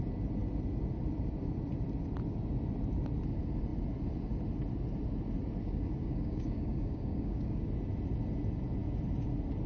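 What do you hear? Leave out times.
Steady cabin noise inside a jet airliner on its descent: the deep rumble of the engines and rushing air, with a faint thin whine above it.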